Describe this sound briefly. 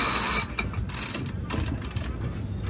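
Sailboat winch clicking its ratchet as a line is hauled in around it by hand, hoisting the mainsail.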